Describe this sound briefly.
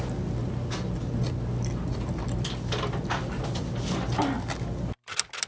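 Close-up eating sounds: biting and chewing a bread sandwich, with scattered clicks and crinkles from the plastic bag it is held over, over a steady low hum.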